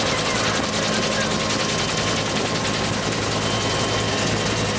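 Bell UH-1 Huey helicopter in flight, heard from inside its open-door cabin: the loud, steady run of the turbine and rotor with a fast, even blade beat over a rush of wind.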